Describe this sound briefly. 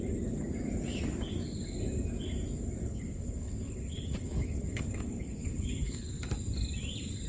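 Tropical forest ambience: a steady high insect drone with many short chirps scattered throughout, over a low steady rush, with a few faint clicks.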